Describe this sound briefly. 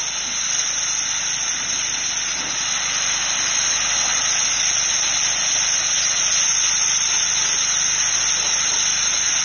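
Pressure washer wand blasting a high-pressure water jet onto brick steps: a steady, loud spray hiss, with a low engine hum from the pressure washer underneath.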